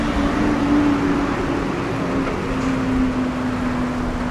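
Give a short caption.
City traffic noise from nearby roads, a steady rumbling hiss.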